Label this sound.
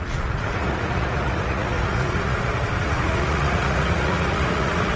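diesel engine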